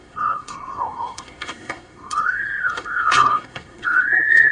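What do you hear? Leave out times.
A person whistling a tune in short phrases that rise and fall, over light clicks and crackles of a paper label sheet being handled and stickers peeled off it.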